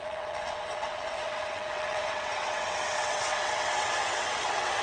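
Electric passenger train of coaches approaching and running past, its rolling noise growing steadily louder as it nears.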